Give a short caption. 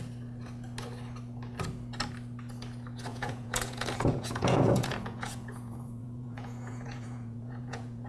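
Scattered clicks, taps and a few knocks of wires with metal eyelet terminals being pushed through tabs in a plastic tool-handle housing.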